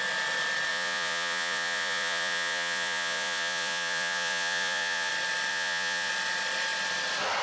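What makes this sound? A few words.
vacuum cleaner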